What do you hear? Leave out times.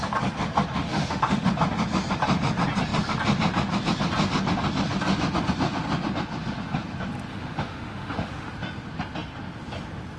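LNER K4 three-cylinder 2-6-0 steam locomotive working a goods train, with its exhaust beats and the wagons running on the rails.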